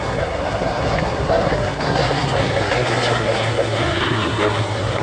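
Radial piston engine of a P-47 Thunderbolt running at low power while it taxis, a steady low drone.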